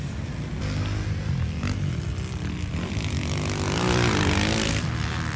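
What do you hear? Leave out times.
Several motocross bikes racing on a sand track, their engines revving up and down as they pass and overlapping one another.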